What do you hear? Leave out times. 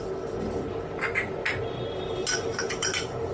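Scattered light clinks and taps of a brass sev maker (sancha) being handled and greased with oil, over a steady faint hum.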